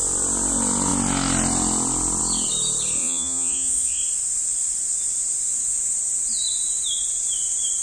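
A motor vehicle passes by, swelling to its loudest about one and a half seconds in with its engine pitch dropping as it goes past. Under it runs a steady high drone of summer cicadas, with short descending bird chirps twice.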